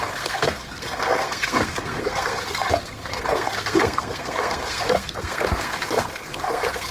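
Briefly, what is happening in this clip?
Water splashing and sloshing as legs march knees-up through shin-deep water in an inflatable pool, a splash at each step in a steady rhythm.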